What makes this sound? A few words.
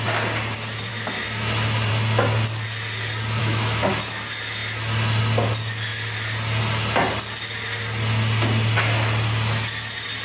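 band saw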